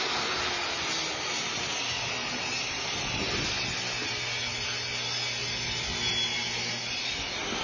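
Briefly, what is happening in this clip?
Portable table saw running continuously while wooden panels are ripped on it. The blade noise and motor hum change as the boards go through.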